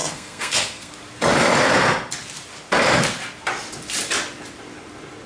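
Hand tools being handled on a metal workbench: scattered clicks and knocks, with two longer, louder rattles about one and a half and three seconds in, then a few more taps before it goes quiet.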